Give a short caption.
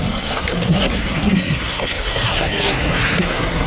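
Wind buffeting the microphone in irregular low gusts over the sound of small waves lapping against a fishing boat's hull.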